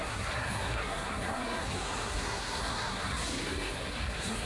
Sec., Wuchang St., Taipei City - walking in the Street
Aggregation street theater, Hip-hop competitions, The crowd, Binaural recordings, Sony PCM D50 + Soundman OKM II